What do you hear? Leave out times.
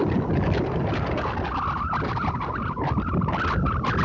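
Ocean surf: waves breaking offshore and washing up a sandy beach in a loud, continuous rush of noise.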